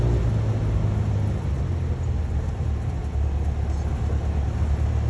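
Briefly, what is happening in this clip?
Cessna 172's piston engine and propeller heard from inside the cabin, running at a steady approach power.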